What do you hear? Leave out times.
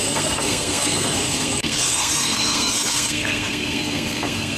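Sliding table panel saw running with a steady hum.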